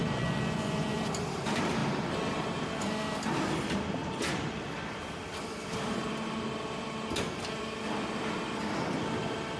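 Hydraulic briquetting press running, its hydraulic power unit giving a steady hum. Several sharp clunks come a few seconds apart as the press cycles and drops finished metal briquettes.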